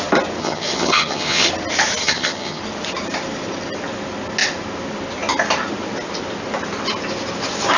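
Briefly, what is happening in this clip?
A small puppy's claws clicking and scrabbling on a tile floor as it tussles with a fleece dog bed.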